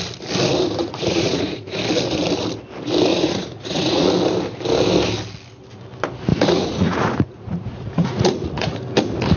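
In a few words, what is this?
toy motor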